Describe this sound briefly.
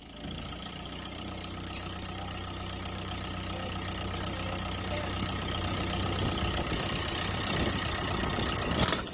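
Portable air compressor's engine running steadily with a low hum, supplying a 90 lb pneumatic jackhammer.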